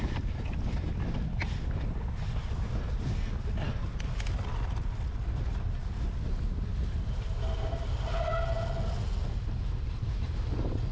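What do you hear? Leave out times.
Onboard sound from a handlebar-mounted action camera on a cyclo-cross bike racing over rough ground: a steady low wind rumble on the microphone with frequent clicks and rattles from the bike.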